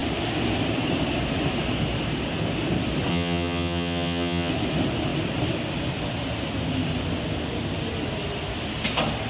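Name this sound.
tram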